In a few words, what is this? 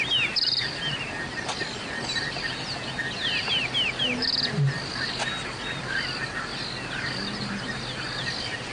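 camera shutter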